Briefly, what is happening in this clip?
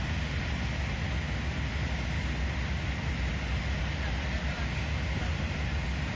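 Steady rumble of motorway traffic, with wind buffeting the microphone.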